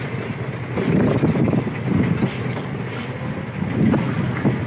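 Dump truck rolling slowly over a rough dirt haul road: a low, uneven rumble with wind buffeting the microphone.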